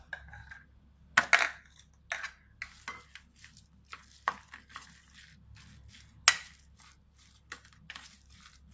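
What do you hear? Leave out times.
Ground pork filling being mixed in a stainless steel bowl: irregular sharp clinks of metal against the bowl, several much louder than the rest, with soft squelching of the wet meat.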